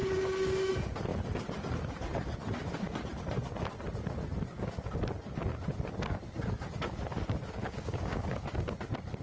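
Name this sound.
steam whistle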